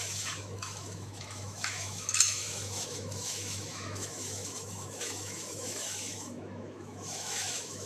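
Plastic wrapping crinkling and cardboard rustling as a boxed circular saw is handled and lifted out of its carton, with a few sharp knocks, the loudest about two seconds in.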